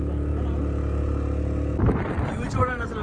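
Motorcycle engine running steadily at cruising speed with an even hum. About two seconds in, wind starts buffeting the microphone in rough gusts and a voice joins.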